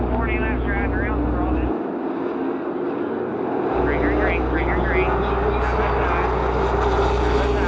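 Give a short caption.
Outlaw Late Model race cars running laps on a paved short-track oval. Their engines make a continuous loud drone that rises and falls in pitch as the pack circles past.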